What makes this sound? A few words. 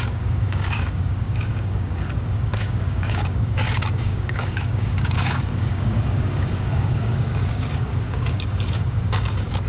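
scraping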